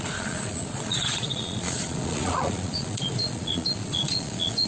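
A small songbird calling a repeated high two-note phrase, alternating high and low, about two notes a second from about three seconds in, after a short trill about a second in; a steady low rumble of outdoor noise underneath.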